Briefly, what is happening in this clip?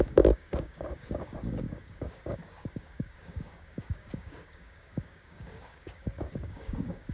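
Cane Corso puppies suckling at their standing mother, with soft irregular clicks and smacks and shuffling in wood shavings.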